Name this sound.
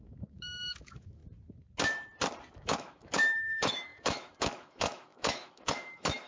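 pistol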